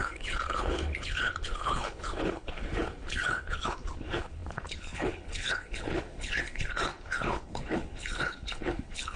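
A person biting and crunching shaved ice, chewing it in quick, irregular crunches.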